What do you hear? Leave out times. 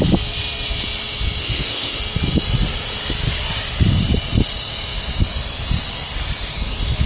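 Walkera V400D02 electric RC helicopter hovering low over the ground with a steady high whine from its motor and rotors. It is on a fading battery and being brought in to land. Gusts of wind buffet the microphone.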